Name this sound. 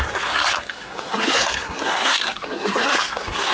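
footsteps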